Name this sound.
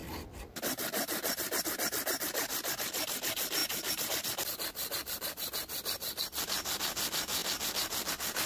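file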